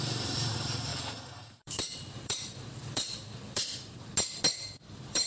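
Oxy-acetylene cutting torch hissing steadily on a steel wheel hub, then, after an abrupt break, about seven sharp ringing hammer blows on a steel truck brake shoe, knocking off the old lining.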